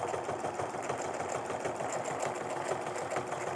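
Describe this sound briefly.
Domestic sewing machine running steadily at an even speed, its needle stitching through a quilt sandwich with a ruler foot.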